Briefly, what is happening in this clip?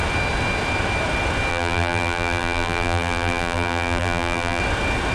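Steady flight-deck noise inside a Boeing 747 Shuttle Carrier Aircraft with its four turbofan engines running.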